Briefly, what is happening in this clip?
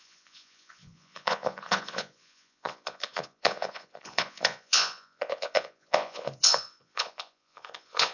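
Irregular clicks, clacks and rattles of hand work on a Honda EB6500 generator engine: a hex-bit screwdriver turning and clicking in the screws of the black plastic air-filter housing, and the plastic housing knocking as it is handled.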